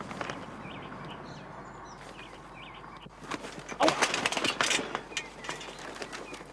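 A bicycle falls over onto paving stones, a second or so of metal clattering and knocking about four seconds in.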